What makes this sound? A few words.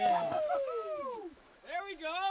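goose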